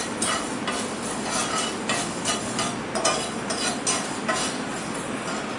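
Whole spices being stirred with a spoon in a non-stick frying pan, with repeated light scraping strokes and the seeds rattling against the pan. They are being dry-roasted on low heat.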